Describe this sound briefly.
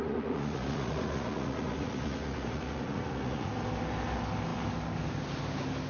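A ship's engine droning steadily.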